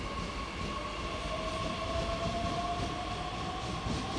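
A DB class 442 Talent 2 electric multiple unit pulling away, its motor whine rising slowly in pitch as it gathers speed, over a low rumble of wheels on rail.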